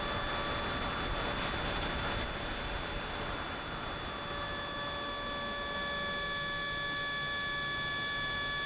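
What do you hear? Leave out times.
RC model plane's motor and propeller whining steadily in flight, heard from a camera on the plane's nose, with air rushing past.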